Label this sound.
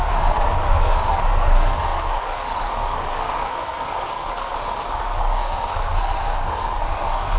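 insect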